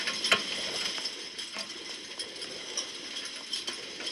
Luttons, UK - Fencing with contact mics ...
Galvanised wire stock fencing in a gale ... two contact mics pushed into the wire elements ... the resulting rattling was wonderful when listening with headphones ...